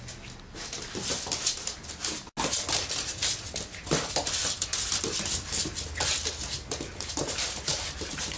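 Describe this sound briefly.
Claws and paws of a sheltie puppy and a Siamese cat clicking and scrabbling on a wooden floor as they play-fight: a dense, uneven run of quick taps and scuffs.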